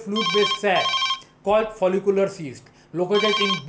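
A telephone ringing in two short bursts about three seconds apart, under a man's speech.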